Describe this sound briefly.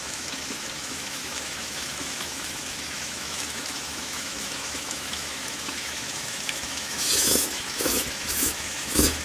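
Seasoned duck ribs sizzling steadily on a grill pan.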